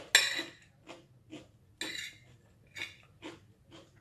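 Metal spoon scraping and clinking against a plate while scooping fried corn rice. There are two loud scrapes, about a third of a second in and at two seconds, with fainter clicks and chewing between them.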